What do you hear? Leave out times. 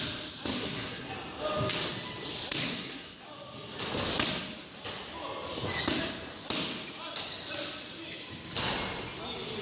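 Gloved punches and kicks landing on Thai pads: a run of sharp thuds and smacks at irregular intervals, with short vocal calls in between.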